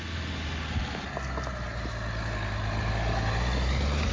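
Dacia Duster 4x4's engine running as the SUV drives over a rocky track, getting louder as it comes up close and then dropping away near the end, with a few clicks and knocks from the stones under the tyres.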